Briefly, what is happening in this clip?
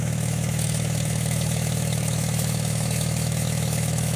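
An International Harvester tractor's engine runs steadily, driving a belt-driven buzz saw with a large, freshly sharpened circular blade.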